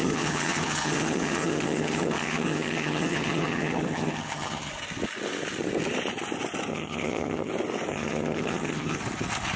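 Golf cart running steadily as it drives over asphalt, with a sharp click about five seconds in.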